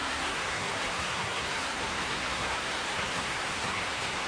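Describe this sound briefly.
Light rain falling: a steady, even hiss.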